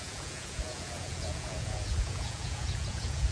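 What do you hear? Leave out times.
Wind buffeting the microphone outdoors.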